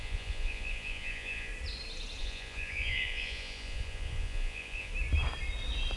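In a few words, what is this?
turkey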